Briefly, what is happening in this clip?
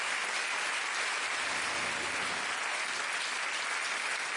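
Audience applauding.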